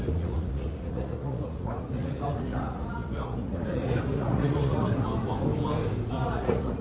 Haymarket NSW, Australia - Chinese dumpling restaurant
Sitting down to a lunch of some dumplings. Recorded with Olympus LS-12